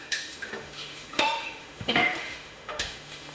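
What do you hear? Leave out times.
Stainless steel bowl clinking and knocking against a stainless steel stockpot as soup is poured from it into the pot, with the soup splashing in. The clinks come irregularly and ring briefly.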